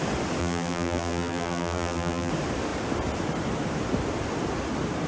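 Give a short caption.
Choppy sea surf breaking and washing ashore in a steady, unbroken rush, with wind.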